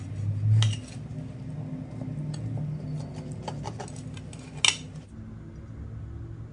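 Knife cutting through the crisp shortcrust and crumble topping of a baked plum tart: faint crunching and scraping, with a louder crunch about half a second in and a sharp click of metal against the plate about four and a half seconds in. A faint low hum runs underneath.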